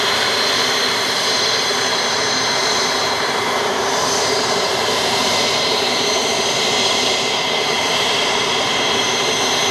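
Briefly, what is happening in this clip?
Jet aircraft running on the ground, most likely the C-17 military transport standing with its loading ramp down: a steady rushing noise with several high whining tones held level.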